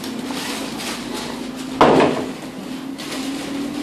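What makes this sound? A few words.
pool table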